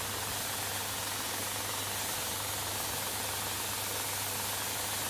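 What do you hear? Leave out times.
High-pressure water jet hissing as it sprays onto a motorcycle, driven by a homemade washer pump made from an old refrigerator compressor, with a low steady hum underneath.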